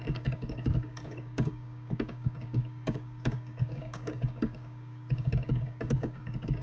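Typing on a computer keyboard: irregular keystrokes with a short pause about four and a half seconds in, over a steady low hum.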